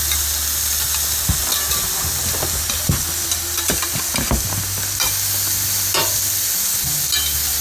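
Raw ground-beef burger patties sizzling on the hot grate of a charcoal grill, a steady hiss with scattered sharp clicks and pops every second or so.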